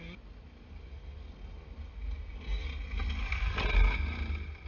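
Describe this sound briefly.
Dirt bike engines revving in the distance, their pitch rising and falling.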